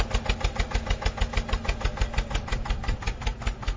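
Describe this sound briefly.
A tractor engine chugging at idle with a fast, even beat.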